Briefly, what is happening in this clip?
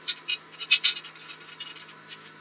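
Scattered light metallic clicks and scrapes from a home-made snow blower's metal wheeled frame and its bolts and wing nuts being handled and adjusted.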